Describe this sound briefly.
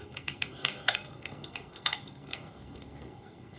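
Scattered faint clicks and taps of plastic as a lotion tube is squeezed upside down into a small travel bottle.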